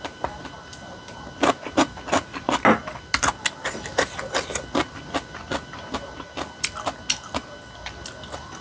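Close-miked chewing and eating: many small wet mouth clicks and smacks as tteokbokki with enoki mushrooms is chewed, with one sharp click about two and a half seconds in, the loudest sound.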